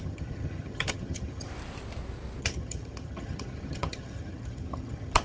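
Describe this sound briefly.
Wood burning in a small stainless-steel camping wood stove, crackling with irregular sharp pops.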